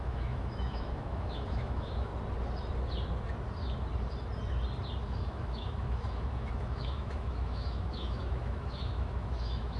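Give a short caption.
Small birds chirping.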